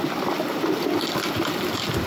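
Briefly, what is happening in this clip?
Water from a highbanker's spray bar rushing steadily over gravel on the metal classifier screen, with stones clicking and knocking against the screen and hopper.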